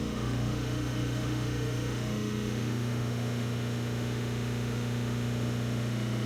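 Sperre marine air compressor running steadily, a loud constant machine hum with a strong low tone.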